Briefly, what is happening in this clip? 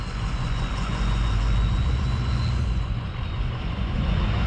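2003 Ford F-250's 6.0-litre V8 turbo-diesel running under varying throttle while plowing snow, with a high whine that rises and falls with the engine.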